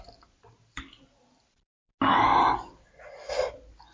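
A woman's breathy sighs and exhales, a short puff at the start, a longer one about two seconds in and a short one near the end, the kind of breathing out that comes with very spicy food. A faint click about a second in.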